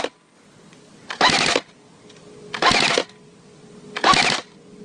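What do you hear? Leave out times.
G&G F2000 airsoft electric rifle (AEG) firing.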